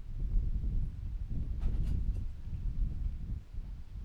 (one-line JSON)
{"title": "Corniglia, outskirts - waiting to go outside", "date": "2014-09-06 07:36:00", "description": "early, sunny, windy morning in the outskirts of Corniglia. not to much energy is being applied at this time of a weekday. a flock of hens waiting to be released from a shed.", "latitude": "44.12", "longitude": "9.71", "altitude": "84", "timezone": "Europe/Rome"}